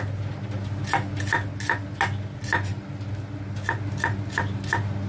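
Cleaver slicing shallots thin on a wooden chopping block: about ten sharp knocks of the blade striking the wood, in two quick runs with a pause of about a second in the middle.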